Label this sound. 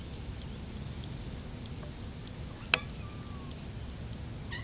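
animal calls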